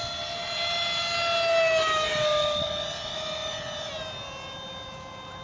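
Electric ducted fans of a 50 mm EDF radio-control F-22 Raptor model jet whining in flight. The whine rises slightly and is loudest about one and a half seconds in, then falls in pitch and fades, dropping lower again about four seconds in.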